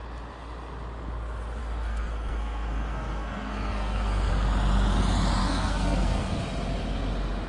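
A road vehicle passing, its engine and tyre noise swelling to a peak about four and a half to five and a half seconds in and then easing off, over a low rumble.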